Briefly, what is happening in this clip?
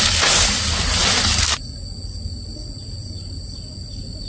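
Lemongrass stalks and dry leaves rustling, crackling and tearing as they are pulled and handled.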